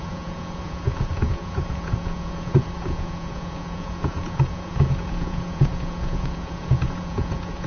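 Computer keyboard typing: irregular keystroke clicks with short pauses between bursts, over a steady low electrical hum.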